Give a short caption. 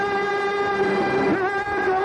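A man's voice singing Kurdish maqam, holding one long note at a steady pitch.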